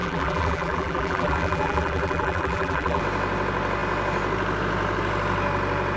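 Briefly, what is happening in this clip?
Kubota cab tractor's diesel engine running steadily while it works its loader pallet forks to carry a log.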